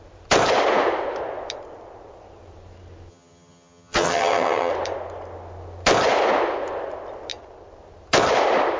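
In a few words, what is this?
pistol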